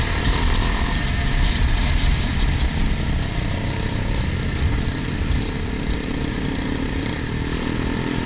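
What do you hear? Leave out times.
Sport motorcycle under way, its engine running with wind rumble on the microphone.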